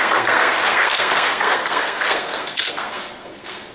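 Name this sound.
applause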